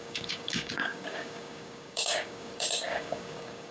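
Computer mouse and keyboard clicks: about half a dozen sharp, separate clicks, some in quick pairs, over a faint steady hum.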